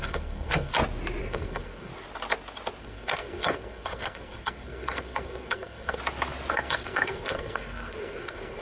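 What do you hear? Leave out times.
Irregular metal clicks and taps of a small wrench on car battery terminal clamps as the clamps are pushed back onto the posts and their bolts lightly tightened.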